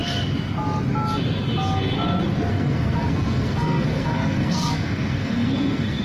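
Smartphone dialer keypad tones (DTMF), one short two-note beep per key as a service code is tapped in, about a dozen over four seconds, over a steady low background rumble.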